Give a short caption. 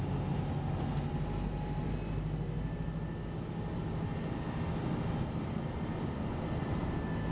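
Volvo B5TL double-decker bus's four-cylinder diesel engine heard from inside the moving bus, with road noise, its pitch sliding down and up as it changes speed.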